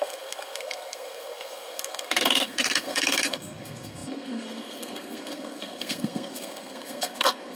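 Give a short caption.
Wood chisel cutting bowtie-shaped recesses for butterfly inlays into a softwood tabletop.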